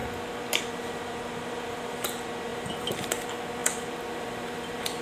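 A few faint, scattered soft clicks and crinkles of bread being torn, handled over a plastic bag and chewed, over a faint steady hum.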